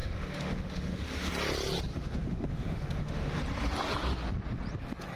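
Vehicles passing on a roadside road: one swells and fades about a second in, another about three and a half seconds in, over a steady low rumble.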